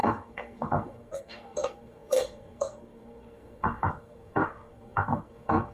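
Fork tapping and scraping against a saucepan as cooked ramen noodles are pushed out into a bowl: faint, irregular light clicks, about a dozen or more, with no steady rhythm.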